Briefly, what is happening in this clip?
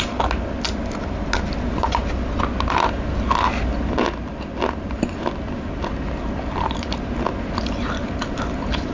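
Close-miked biting and chewing of Cadbury Dairy Milk chocolate.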